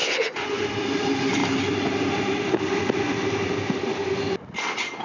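Train passing on the tracks beside the yard: a loud, steady rumble with a steady whine through it, which cuts off suddenly about four seconds in.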